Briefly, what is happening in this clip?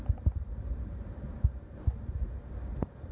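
Wind buffeting the microphone: a steady low rumble with frequent short crackles and pops.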